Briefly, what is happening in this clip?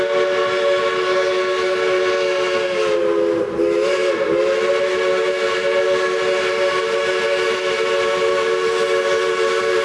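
Steam locomotive running, a rhythmic sound growing steadily louder.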